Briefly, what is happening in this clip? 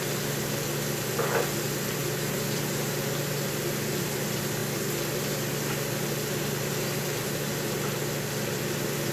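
Kitchen exhaust fan running with a steady hum and rushing noise.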